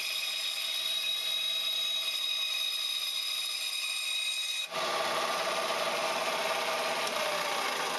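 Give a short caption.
Bandsaw running.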